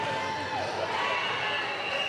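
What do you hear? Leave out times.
Busy volleyball gym: many overlapping voices of players and spectators, with volleyballs being hit and bouncing on the court floor. Short high-pitched tones sound now and then over the din.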